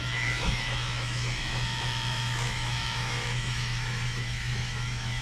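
Corded electric dog grooming clippers running with a steady buzz while clipping a doodle's thick curly coat.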